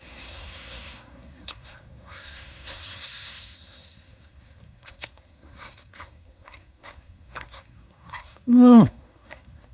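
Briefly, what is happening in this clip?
Close-up mouth sounds of a person eating: chewing, lip-smacking and small crunching clicks.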